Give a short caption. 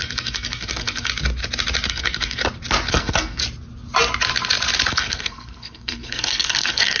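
Foil Pokémon booster-pack wrappers crinkling and crackling as they are handled, in several stretches with short pauses between.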